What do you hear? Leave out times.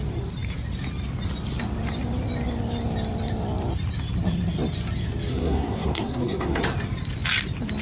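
Domestic cats meowing at feeding time: four or five drawn-out meows in turn.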